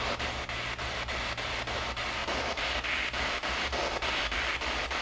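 Spirit box sweeping through radio frequencies: loud, continuous static chopped by regular clicks about five times a second as it jumps from station to station.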